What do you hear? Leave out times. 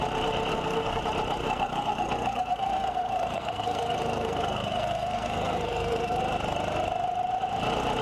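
Go-kart engine at racing speed, revving up on the straights and dropping off into the corners.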